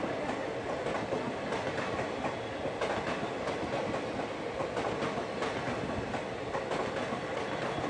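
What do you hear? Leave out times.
The coaches of an express passenger train rushing past close by at speed, wheels clattering over the rail joints in a steady, rapid rush.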